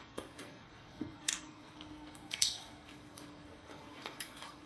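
Soft wet eating sounds: chewing with the mouth close to the microphone and sauce-covered seafood being picked at by hand, with scattered small clicks and squelches, the sharpest about two and a half seconds in. A faint steady low tone runs through the middle.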